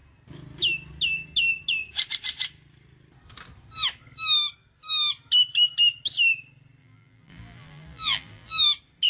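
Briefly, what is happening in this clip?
Common myna calling.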